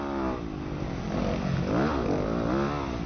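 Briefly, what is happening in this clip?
Dirt bike engine under hard riding, its pitch rising and falling over and over as the rider opens and closes the throttle.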